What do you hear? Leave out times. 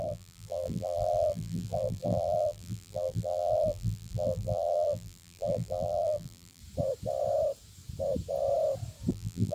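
Spotted dove cooing.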